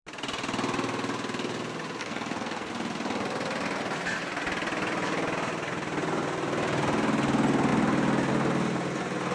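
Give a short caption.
Wood crusher in a pellet production line grinding scrap wood into shavings.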